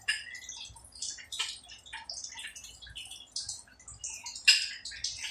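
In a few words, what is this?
screwdriver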